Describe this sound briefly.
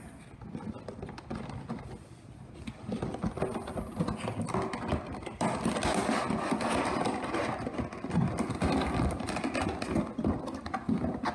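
A cardboard box being opened by hand and a plastic tray wrapped in clear plastic slid out of it: irregular rustling, scraping and small clicks.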